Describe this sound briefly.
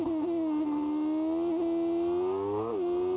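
Motorcycle engine running at a steady road speed, heard from on the bike.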